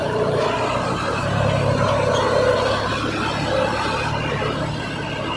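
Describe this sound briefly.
Diesel engines of a Sonalika 35 DI tractor and a JCB 3DX backhoe loader running together, the tractor under load pulling a trailer through mud.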